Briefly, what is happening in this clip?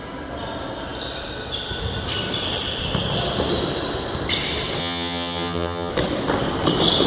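Futsal ball being kicked and bouncing on a hard indoor court, with shoes squeaking on the floor several times, all echoing in a large hall.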